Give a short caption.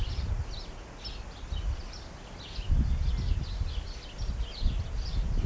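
Wind buffeting the camera's microphone in gusts, with small birds chirping again and again in the background.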